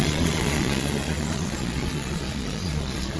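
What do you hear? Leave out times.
Freight train of autorack and tank cars rolling past at a grade crossing, a steady rumble with the clickety-clack of wheels over the rail joints.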